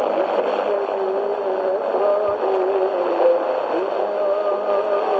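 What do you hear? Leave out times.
Tecsun PL-398MP portable radio's speaker playing a noisy shortwave signal on 6040 kHz: a steady hiss and rushing noise with faint tones that waver and step in pitch underneath.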